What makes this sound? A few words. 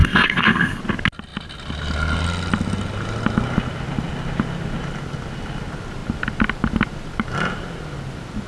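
handling noise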